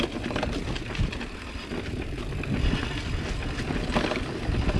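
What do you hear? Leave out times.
GT Avalanche mountain bike riding fast down a dirt trail: tyres running over dirt and roots, with frequent rattles and knocks from the bike over bumps. Wind buffets the microphone throughout.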